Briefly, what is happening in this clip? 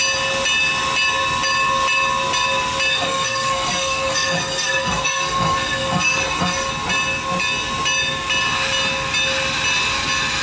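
Norfolk & Western class M 4-8-0 steam locomotive No. 475 venting steam: a loud, steady hiss with a ringing tone that holds throughout.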